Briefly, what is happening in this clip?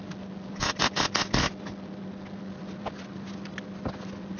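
MIG welder tacking a steel body-panel seam in short bursts.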